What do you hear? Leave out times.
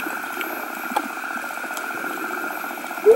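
Underwater ambience picked up by a submerged camera: a steady hum with faint scattered clicks.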